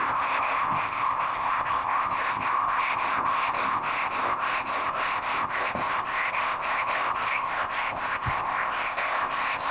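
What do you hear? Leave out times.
Sanding: steady, evenly repeated rubbing strokes of abrasive on a surface.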